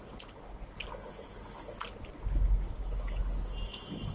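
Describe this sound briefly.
Eating rice and chicken curry by hand: wet squishing as fingers mix the food on a steel plate, with sharp mouth clicks.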